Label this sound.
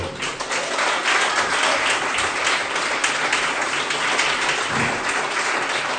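applause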